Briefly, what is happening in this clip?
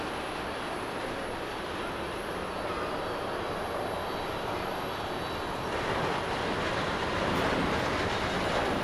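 Airbus A350-900 jet airliner landing: a steady engine whine over a dense rush of jet noise as it touches down.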